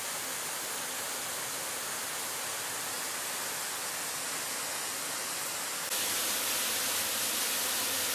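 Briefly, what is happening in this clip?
Steady rush of flowing water, a loud even noise with no pitch.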